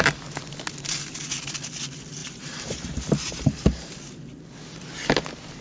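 Boots crunching irregularly over crusted snow and ice, with a few dull low thumps about three seconds in and a sharp crunch near the end.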